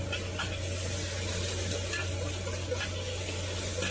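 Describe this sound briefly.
A metal ladle and spatula scrape and clatter against a wok in quick, irregular strokes as rice vermicelli is stir-fried, over a steady sizzle. A steady low hum runs underneath.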